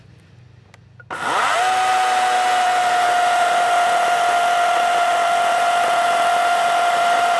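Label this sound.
chainsaw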